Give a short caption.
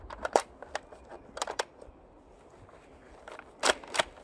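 Airsoft guns firing.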